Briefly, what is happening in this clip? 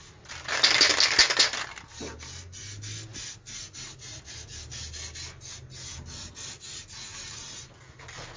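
Aerosol spray-paint can spraying paint onto a microwave oven's metal cavity floor.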